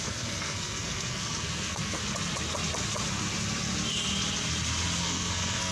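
A motor engine running steadily with a low rumble. Midway through comes a quick run of about seven light clicks.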